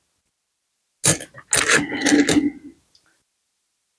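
Pennies clicking and clinking as they are handled and set down: one sharp click about a second in, then a short cluster of clinks with a faint metallic ring.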